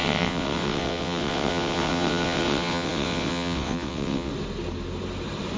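Steady road and engine noise of a moving car, heard from inside the cabin, with faint voices from time to time.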